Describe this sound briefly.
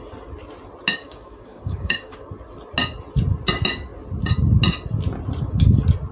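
Metal spoon and fork clinking and scraping on a ceramic plate in repeated, irregular sharp clinks, with chewing of fried noodles in between.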